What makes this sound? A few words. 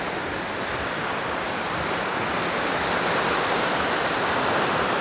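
sea waves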